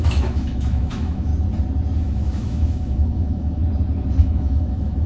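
Steady low background rumble with a faint hum, like a ventilation fan running, and a few soft ticks in the first second.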